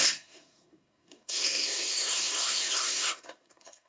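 Parkside Performance 12V brushless cordless drill running on a nearly exhausted 4 Ah battery, drilling in two short bursts: one ending just after the start, then a longer one of about two seconds from about one and a half seconds in, each cutting off sharply as the battery gives out.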